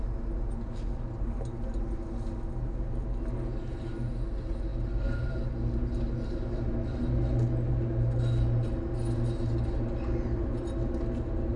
Tallinn, Baltijaam terrace poles - Tallinn, Baltijaam terrace poles (recorded w/ kessu karu)
hidden sounds, resonance inside two poles at the edge of a cafe tarrace at Tallinns main train station.
Tallinn, Estonia, 21 April 2011, 13:24